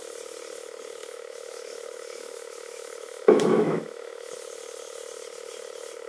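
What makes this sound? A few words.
hum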